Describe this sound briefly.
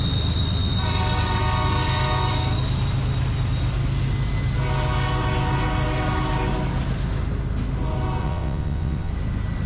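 Double-stack intermodal freight train rumbling past close by, while the locomotive's air horn sounds four blasts, long, long, short, long: the grade crossing warning.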